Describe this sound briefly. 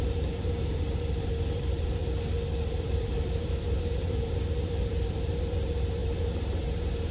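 Semi truck's diesel engine idling, a steady low rumble heard inside the cab with a constant hum over it.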